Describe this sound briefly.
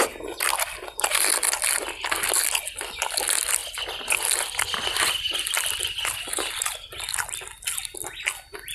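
Close-miked eating by hand: wet chewing and mouth smacks, with fingers squishing and mixing soft food such as poori, idli and vada masala on a plate, in a run of short clicks and smacks with louder bites now and then.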